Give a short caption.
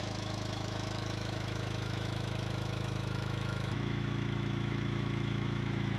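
Cub Cadet riding mower's engine running steadily.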